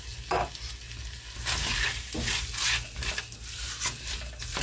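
A spatula stirring and scraping diced tomatoes and chorizo around a nonstick pot while the mixture sizzles. There is one sharp knock about half a second in, and a few lighter clicks later on.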